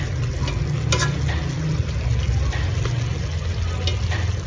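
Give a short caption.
Chopsticks stirring and turning cooked chicken pieces in a metal pot, with a few sharp clicks of the chopsticks against the pot, over a steady low rumble.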